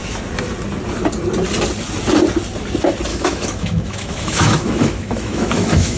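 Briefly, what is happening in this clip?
Scattered clicks, taps and knocks of gloved hands handling a laptop's LCD panel and lid, fitting the screen back into place.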